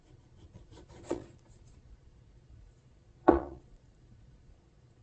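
Small kitchen knife cutting shallow slices off a raw potato on a plastic cutting board: quiet scraping cuts, a short cut sound about a second in and a louder, sharp one about three and a half seconds in.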